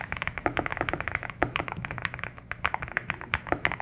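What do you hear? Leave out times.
Continuous typing on an EVO80 custom mechanical keyboard: a steady stream of keystroke clacks.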